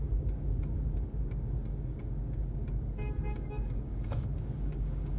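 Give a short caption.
Inside a stationary 2007 Toyota Prius: steady low rumble of cabin and surrounding traffic noise, with the turn-signal indicator ticking evenly.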